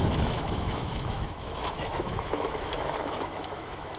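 Riding noise from a Surly Moonlander fat bike rolling over grass: wind buffeting the handlebar camera's microphone over the rumble of the fat tyres, with light clicks and rustles. The rumble gradually dies down.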